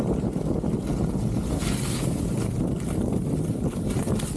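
Wind noise buffeting the camera microphone as a skier runs fast down a groomed slope, a steady low rumble, with the skis' edges hissing on hard-packed snow underneath.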